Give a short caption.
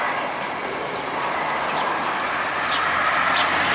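Outdoor rural ambience.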